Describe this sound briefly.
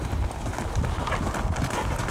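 Hoofbeats of a ridden horse on an arena surface, with dull thuds and sharper clicks.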